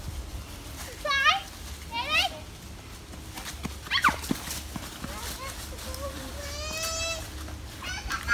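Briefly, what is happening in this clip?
Children shouting and squealing in play.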